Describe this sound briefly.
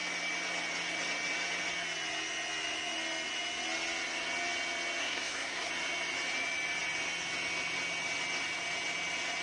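Bosun AG100BL cordless brushless angle grinder cutting into a rusty steel plate with a cut-off disc: a steady high whine over grinding noise, the motor holding its speed under load without cutting out.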